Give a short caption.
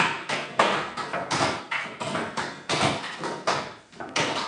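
A quick, irregular run of sharp percussive knocks and slaps.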